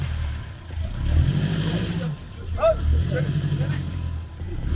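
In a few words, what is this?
car engine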